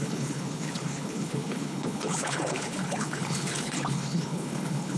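Scattered clicks and light knocks of fishing tackle in a small jon boat as a crappie is reeled in, over a steady low hum. A cluster of louder clicks comes near the end.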